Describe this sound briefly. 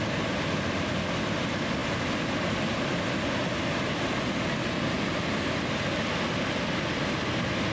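Dundee Dam's falls on the Passaic River: water pouring over the dam with a steady, unbroken roar.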